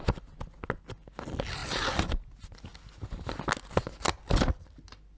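Scissors snipping open a handmade paper surprise packet, then crinkly paper crackling and rustling as the packet is pulled open, with a longer stretch of crackling about one and a half seconds in.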